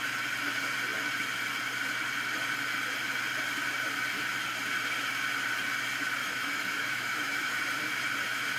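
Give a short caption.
Eureka Mignon Crono espresso grinder's motor grinding coffee beans.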